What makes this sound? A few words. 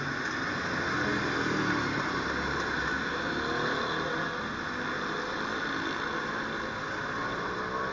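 vehicle engine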